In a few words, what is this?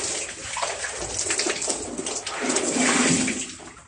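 water splashing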